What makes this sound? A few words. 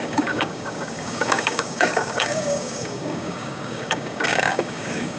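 accelerator pedal assembly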